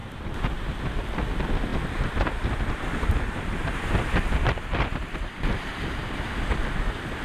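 Storm-force norte wind buffeting the microphone in a heavy low rumble, with irregular sharper pops, over the wash of rough sea and breaking surf.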